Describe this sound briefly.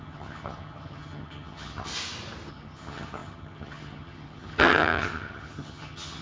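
Low hum and the faint room sound of a large tiled hall.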